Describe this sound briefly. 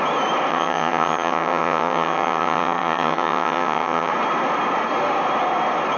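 Steady, loud rushing roar of a crowd picked up by a camcorder microphone, with faint wavering high voices above it.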